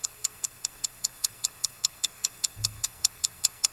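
A clock ticking quickly and evenly, about five ticks a second, keeping time for a running timer.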